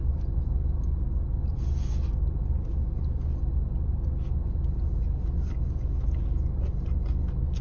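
Eating from a foam takeout box with a plastic fork: a brief scrape about one and a half seconds in as the bite is taken, then chewing with small mouth and utensil clicks, over a steady low hum inside the car.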